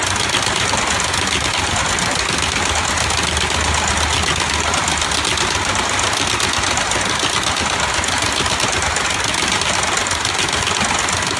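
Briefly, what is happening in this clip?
A long string of HO scale model covered hopper cars rolling past on the track, their wheels making a fast, even clicking clatter.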